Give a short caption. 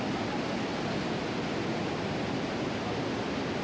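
Waterfall pouring into a plunge pool: a loud, steady, even rush of falling water.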